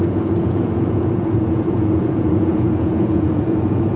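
Car cruising at highway speed, heard from inside the cabin: steady road and engine noise with a constant low hum.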